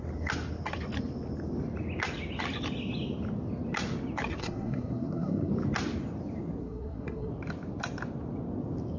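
Sheridan Silver Streak .20-calibre multi-pump pneumatic air rifle being pumped up: a sharp click with each stroke of the pump arm, about every two seconds, five times, the last one weaker.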